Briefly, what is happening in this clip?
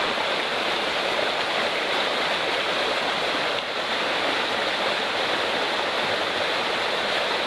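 Small forest stream running over rocks and little cascades into pools: a steady rush of water.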